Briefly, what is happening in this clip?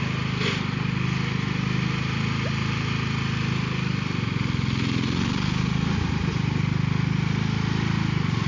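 Bolens G-14 lawn tractor's engine running steadily under load while it pushes an old metal grill with its front blade.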